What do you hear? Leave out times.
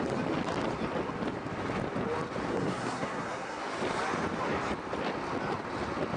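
Wind buffeting the microphone in irregular gusts, over the steady rumble of a moving vehicle.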